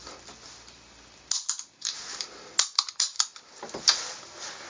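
Toy cap gun being triggered: one sharp snap about one and a half seconds in, then three quick snaps close together, each with a short metallic ring, followed by handling noise.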